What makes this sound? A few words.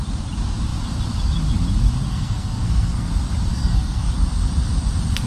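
ambience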